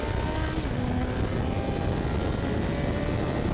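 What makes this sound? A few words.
motorcycle engine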